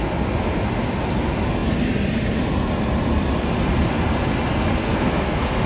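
Steady road and engine noise heard from inside a moving car's cabin.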